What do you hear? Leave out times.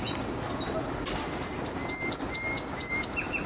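Animal calls.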